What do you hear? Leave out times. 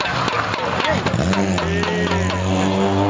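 Rally car engine approaching under load.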